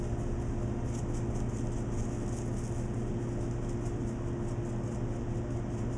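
Steady hum and air rush of kitchen machinery, unchanging throughout, with faint irregular high ticks over it.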